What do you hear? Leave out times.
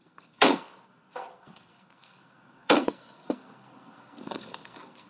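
Ice hockey pucks being shot with an Easton 65S hockey stick off a shooting surface: the blade scrapes and taps as it pulls a puck in.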